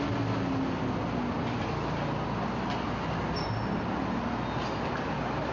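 Steady outdoor urban background noise, a hum of distant road traffic, with a few faint clicks.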